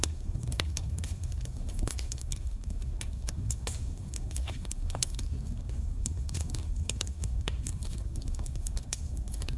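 Wood fire of sticks and logs crackling, with frequent irregular sharp pops and snaps over a steady low rumble.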